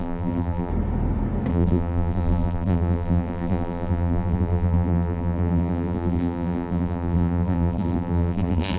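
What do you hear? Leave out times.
Car driving slowly, heard from inside the cabin: steady low engine and road rumble.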